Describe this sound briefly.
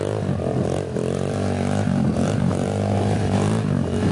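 Small pit bike engines ridden off-road, the revs rising and falling as the throttle is worked.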